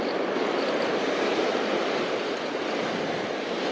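Steady rush of ocean surf breaking and washing over shallow sand.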